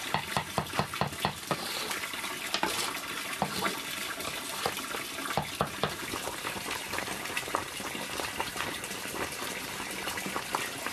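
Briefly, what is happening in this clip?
Water running steadily, as from a tap or pipe.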